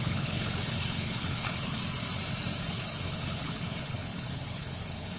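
Steady low rumble of a motor vehicle engine running close by, slowly fading away.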